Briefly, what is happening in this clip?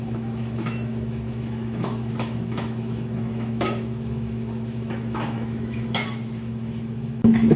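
Aluminium pressure cooker being opened: scattered metal clicks and knocks as the lid is worked loose and lifted off.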